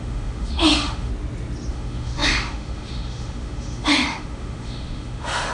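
A woman breathing out hard with each push-up, four short forceful exhales about a second and a half apart, over a faint low room rumble.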